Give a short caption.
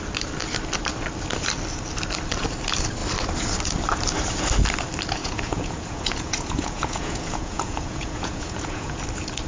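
A dog licking and smacking at a tuna paste treat squeezed from a tube held to its mouth. Quick wet licks and mouth clicks come scattered.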